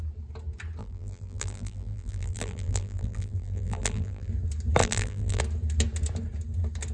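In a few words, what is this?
wood fire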